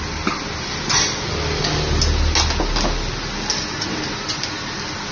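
Scattered light clicks and taps of chopsticks against ceramic rice bowls and plates while eating, over a steady background hiss. A brief low rumble comes about one and a half seconds in.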